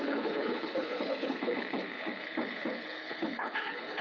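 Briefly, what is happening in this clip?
Steam locomotive standing with steam hissing steadily, under light irregular ticks and knocks.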